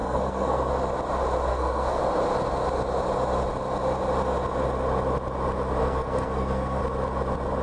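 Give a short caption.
Car engine running at a steady speed under a constant rush of road noise, from a car driving along.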